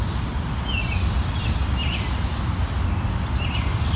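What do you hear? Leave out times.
Songbirds chirping and singing in short, repeated high notes, several at once, over a low steady rumble.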